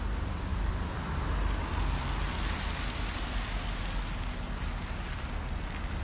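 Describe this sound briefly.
Road traffic: a vehicle going by.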